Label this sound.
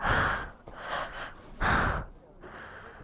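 breathing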